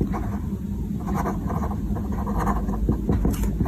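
Pen writing on paper: a faint scratching of short strokes with small ticks as the letters are formed.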